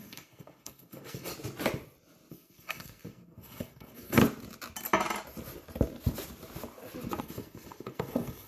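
Cardboard shipping box being cut open and handled: a knife drawn along the packing tape, then the flaps pulled open, with scraping, knocks and rustling.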